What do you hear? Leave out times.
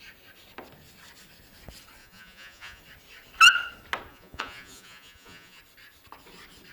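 Chalk writing on a blackboard: short scratching and tapping strokes.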